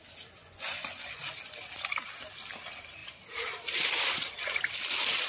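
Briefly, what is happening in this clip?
Grass and water hyacinth leaves rustling and crunching in irregular bursts as someone pushes through them by hand. Birds chirp.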